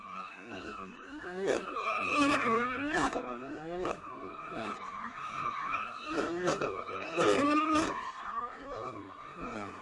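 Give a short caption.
BMW M3 Competition's twin-turbo straight-six revving up and down over and over while its rear tyres squeal steadily through donuts, with several sharp cracks along the way.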